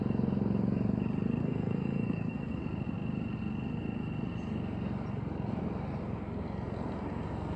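Motorcycle engine running at a steady cruise, heard from the rider's seat, with road and wind noise.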